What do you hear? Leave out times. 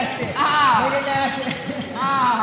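Basketball bouncing on a gym floor in repeated knocks.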